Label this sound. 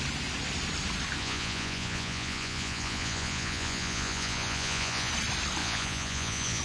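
rain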